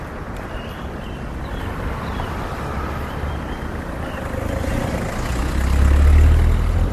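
Street traffic noise. A passing motor vehicle's low engine rumble swells, peaks about six seconds in, then eases.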